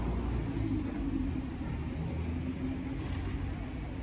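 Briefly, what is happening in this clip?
Town street traffic.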